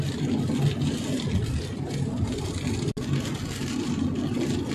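Steady road noise inside a moving car on a wet road: a low rumble of engine and tyres with a faint hiss of water off the tyres. The sound cuts out for an instant about three seconds in.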